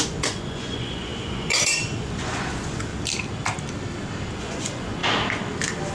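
An egg tapped against the rim of a stainless steel bowl to crack it: short sharp clinks, a couple of light taps near the start and a louder double knock about one and a half seconds in, then a few fainter clicks.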